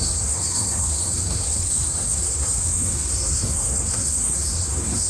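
Cicadas shrilling in a steady, high-pitched summer chorus, with a pulsing call over it and a low steady rumble underneath.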